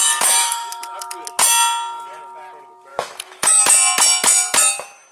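Single-action revolver shots at steel plate targets, each hit followed by the plate ringing. There are three shots near the start, one about one and a half seconds in, and then a quick string of five near the end.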